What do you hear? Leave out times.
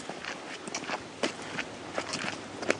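Footsteps of several people walking along a forest trail: a string of short, irregular steps.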